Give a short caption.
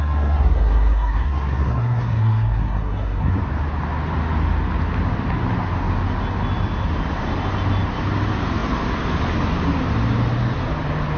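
City street traffic: a steady wash of passing vehicles.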